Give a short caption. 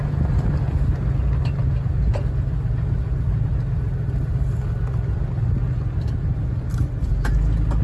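A vehicle driving slowly on a rough dirt trail, heard from inside the cab: a steady low engine and tyre rumble with scattered small clicks and rattles.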